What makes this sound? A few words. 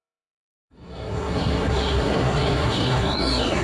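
street ambience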